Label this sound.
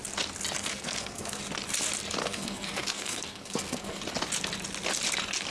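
spray can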